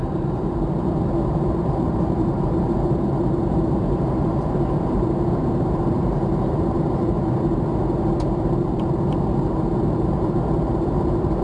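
Cabin noise of a jet airliner in cruise flight: a steady, even rumble of engines and rushing air with a constant low hum.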